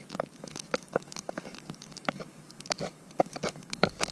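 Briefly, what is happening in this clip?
Open wood fire crackling and popping.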